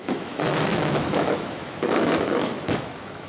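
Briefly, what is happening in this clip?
Fireworks going off in rapid, continuous volleys, the bangs overlapping into a dense crackle.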